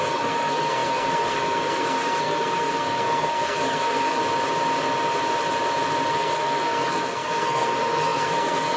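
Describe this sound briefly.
Thin wooden strip rubbed back and forth by hand on a sheet of sandpaper laid flat on the bench: steady sanding strokes.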